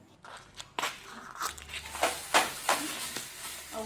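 Short hand broom of bundled stalks sweeping a hard floor: a quick run of brisk swishes starting about a second in.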